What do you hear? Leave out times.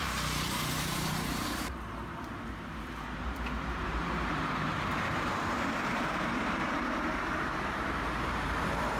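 Road traffic on a town street.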